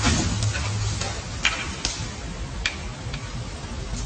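A few faint, irregular light clicks and ticks, spaced unevenly over quiet room tone.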